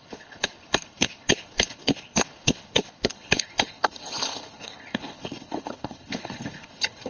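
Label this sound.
tool on rock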